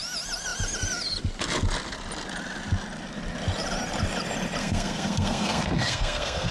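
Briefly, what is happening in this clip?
Electric Traxxas RC trucks driving hard: motors whining up and down, tyres churning gravel, and a run of sharp knocks and thumps from the chassis hitting the ground.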